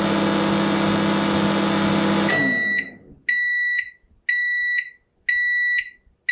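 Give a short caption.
Microwave oven running with a steady hum, which cuts off abruptly as the timer reaches zero.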